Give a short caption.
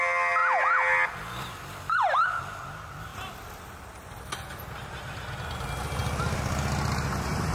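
Police motorcade escort sounding off.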